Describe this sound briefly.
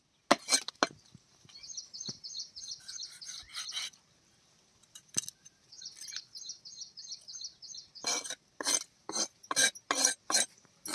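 A large knife cutting up a whole tuna on a wooden log chopping block.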